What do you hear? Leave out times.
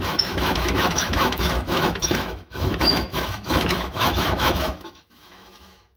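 Hand tool working a wooden board.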